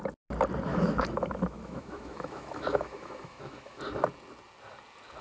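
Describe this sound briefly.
A freediving spearfisher's guttural throat calls (laryngismos), heard underwater, to lure a dentex: several irregular croaking bursts.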